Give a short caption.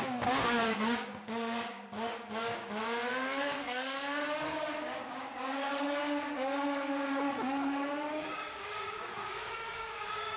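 Race car engine driven hard up a hillclimb course, its revs climbing and dropping again and again through gear changes and corners.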